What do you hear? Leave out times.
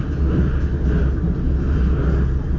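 Inside a carriage of the KLIA Ekspres airport train running at speed: a steady low rumble of the moving train.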